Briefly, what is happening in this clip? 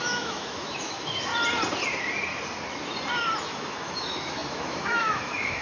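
Songbirds singing and calling.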